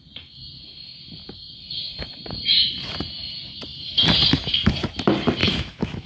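A plastic toy elephant knocking and tapping against a tablet and its case: a rapid, irregular run of clicks and knocks from about halfway through, the loudest a little after that.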